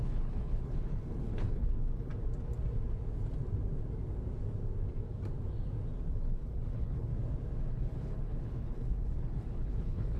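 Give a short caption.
Car cabin noise while driving: a steady low rumble of engine and tyres heard from inside the car.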